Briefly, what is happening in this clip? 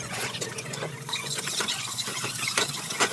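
Noodles stir-frying in a wok: a faint sizzle with scattered light clicks of chopsticks against the pan.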